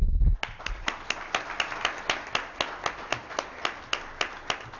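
Audience applauding, with sharp claps standing out at a steady rate of about four a second over the general clapping. It fades toward the end. A low thump comes just before the clapping starts.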